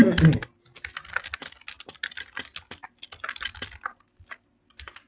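Typing on a computer keyboard: quick runs of key clicks with short pauses, stopping a little after five seconds. A brief voice sound comes at the very start.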